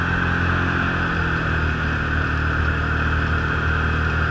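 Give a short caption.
Snowmobile engine running steadily under way on a packed snow trail.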